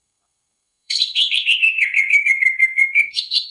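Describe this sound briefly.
Male greater green leafbird (cucak ijo) singing in several loud bursts of rapid chattering warble, mixed with sharp clicks and separated by short pauses. The last two phrases end in quick trills that slide down in pitch.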